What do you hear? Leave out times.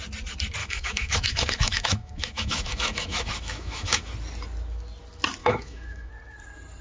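A knife cutting through cold-smoked mackerel on a board.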